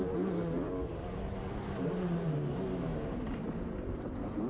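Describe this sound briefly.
Two-stroke motocross bike engine under hard riding, its pitch climbing in repeated rising sweeps and dropping back at gear changes and when the throttle is closed for turns.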